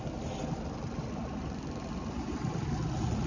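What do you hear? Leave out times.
Boat engine running steadily under wind and water noise.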